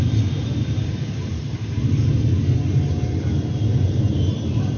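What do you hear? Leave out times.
Aeroplane engines droning as a low, steady rumble overhead, swelling and fading slightly.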